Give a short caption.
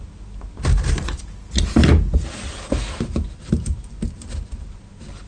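Plastic power-tool battery packs being picked up, moved and set down on a tabletop: scattered clicks and knocks.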